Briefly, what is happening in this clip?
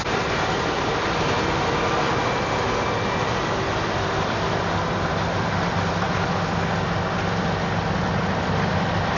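Heavy farm-machinery diesel engine running steadily, a continuous low drone.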